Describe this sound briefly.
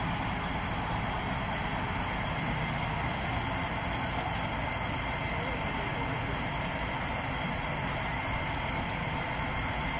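Heavy truck engine running steadily at low revs, with an even hum.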